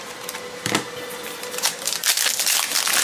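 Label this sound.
card pack wrapper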